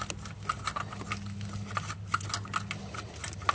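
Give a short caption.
Two loosened bolts and a small metal bracket being taken off by hand, with scattered light metallic clicks and rattles over a steady low hum.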